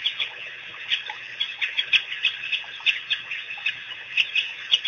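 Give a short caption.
A pack of African wild dogs twittering: a dense, continuous stream of rapid, high-pitched, bird-like chirps and squeaks from many animals at once.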